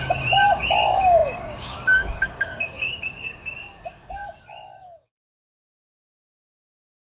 Morning Birds in Kailua-Kona, Hawaii - Cloud forest neighborhood morning birds
Morning birds and a little light traffic in a neighborhood in the cloud forest above the Kona coast.
Hawaii, United States, 7 June